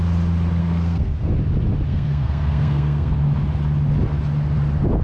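Small motorboat under way: the engine runs as a steady low drone, with wind buffeting the microphone and water rushing past. About a second in, the engine note turns rougher and less even.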